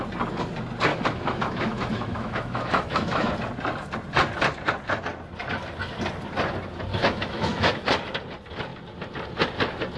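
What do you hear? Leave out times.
Kubota M6040SU tractor engine running as it moves over rough grassy ground with a trailer hitched on, under a lot of irregular clattering and crackling.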